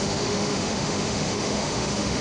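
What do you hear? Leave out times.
Continuous machinery noise of an electro-galvanizing wire production line at work: a steady low hum under an even rushing noise, with no pauses or sudden knocks.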